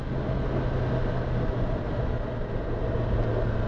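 Kawasaki ZX-10R's four-cylinder engine running steadily at city speed, heard from the saddle as a constant low hum under heavy wind rush, the bike easing off slightly as it slows.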